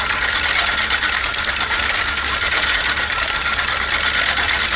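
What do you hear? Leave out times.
Model bucket elevator running: its small electric motor whines steadily under the continuous rattle of the bucket chain and of black granulate being scooped up and spilling from the discharge chute.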